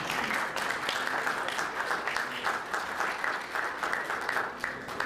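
Audience applauding: many hands clapping in a dense patter that dies down near the end.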